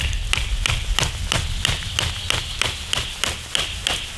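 Large bushcraft knife striking into a wooden stick in quick, even strokes, about three a second. Each knock has a short metallic ring from the blade.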